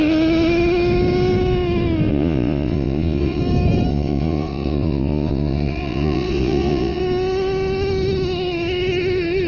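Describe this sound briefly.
Small nitro engine of a radio-controlled monster truck revving up and down repeatedly.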